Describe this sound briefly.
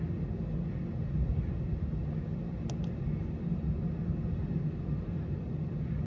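Steady low hum of a Temperzone OPA 550 package unit's indoor fan blower running, with a few faint clicks from the UC8 control board's push button being pressed.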